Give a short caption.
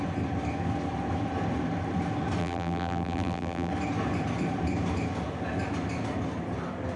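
Düwag GT6 tram running, heard from inside the passenger saloon: a rumble of wheels on the rails with scattered clicks from the track, under a motor whine that slowly rises in pitch as the tram gathers speed and falls again.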